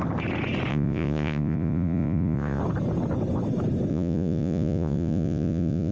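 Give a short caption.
Motorcycle running steadily at road speed, its engine a continuous low drone.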